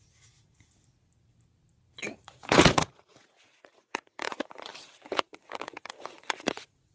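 Paper instruction sheet crinkling and rustling as it is handled: one loud crunch about two and a half seconds in, then a run of small crackles and rustles.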